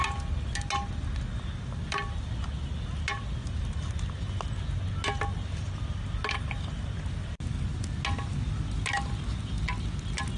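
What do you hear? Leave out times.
Shellfish shells clinking against each other and against a clay pot as they are handled and put in, about a dozen sharp, ringing clinks at uneven intervals. A steady low rumble runs underneath.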